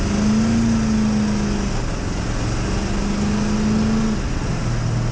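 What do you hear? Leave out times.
4x4 truck's engine at full throttle from inside the cab, accelerating hard from a boosted launch with the torque converter locked.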